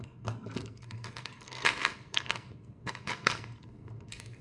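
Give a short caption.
Hands rummaging through a pile of plastic-packaged candies and plastic candy toys.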